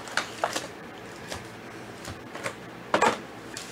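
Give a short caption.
Foil trading-card packs and their cardboard box being handled, giving scattered crinkles and crackles.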